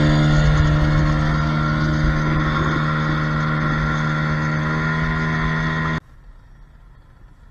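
Boat motor running at a steady pitch while the catamaran is under way, over a rush of wind and water. It cuts off abruptly about five and a half seconds in, leaving a faint hiss.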